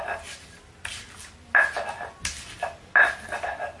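Stone pestle pounding fresh red chilies in a stone mortar: a series of sharp stone-on-stone knocks, roughly one every half to three-quarters of a second, each with a brief ring.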